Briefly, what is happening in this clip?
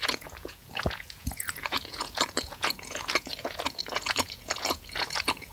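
Close-miked chewing and wet mouth sounds of a person eating spicy seblak with meatballs and saucy noodles: a dense run of small smacks and squelches.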